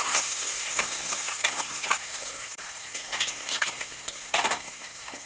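Chopped onions frying in hot oil with a steady sizzle, stirred with a steel ladle that scrapes and clinks against the sides of an aluminium pan and a clay pot; a louder clatter about four and a half seconds in.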